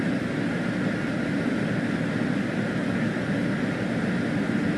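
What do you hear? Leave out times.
Steady fan hum and hiss of room air-handling equipment, even throughout with no distinct events.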